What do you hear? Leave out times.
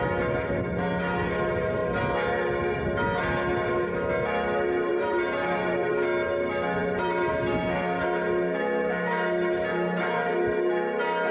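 A peal of four church bells tuned C, B-flat, A-flat and F (do4, si♭3, la♭3, fa3) ringing together, their strikes overlapping into a dense, steady ringing.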